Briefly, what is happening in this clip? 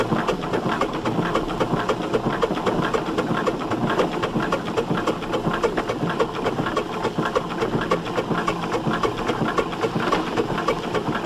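1910 Davey Paxman agricultural steam traction engine running with a rapid, steady mechanical beat.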